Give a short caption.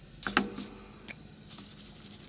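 Washable felt-tip marker scribbling on a sheet of aluminium foil.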